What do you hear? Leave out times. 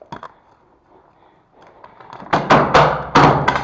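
Paintball marker firing close to the microphone in two rapid strings of shots.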